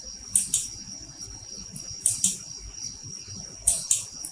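Computer mouse button clicking: three quick pairs of clicks about a second and a half apart, with a single softer click near the end.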